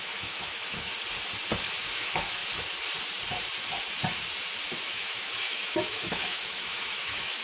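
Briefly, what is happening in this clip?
Leftover rice sizzling as it is stir-fried in a nonstick frying pan with a wooden spatula.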